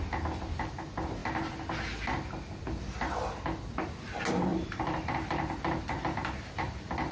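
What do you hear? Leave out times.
Thick tomato rasam paste boiling in a pan on a gas flame: a faint, irregular run of small pops and ticks from bursting bubbles.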